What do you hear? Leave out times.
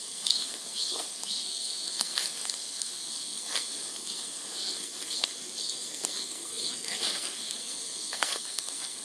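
Insects calling in grass: a steady high buzz.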